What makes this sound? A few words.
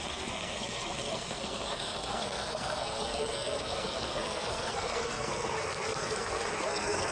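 stream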